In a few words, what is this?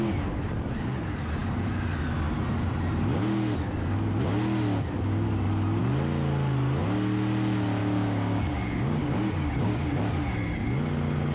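monster truck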